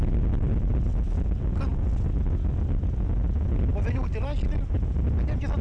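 Wind buffeting the microphone: a loud, steady low rumble, with a man's voice heard faintly through it about four seconds in.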